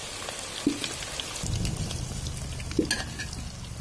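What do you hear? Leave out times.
Chicken pakora deep-frying in hot oil in a metal kadai: a steady sizzling hiss, with scattered sharp clicks through it.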